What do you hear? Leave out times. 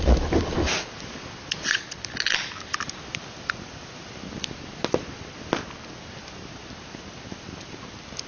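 Water and porcupine meat boiling hard in a can cooker pot over a campfire.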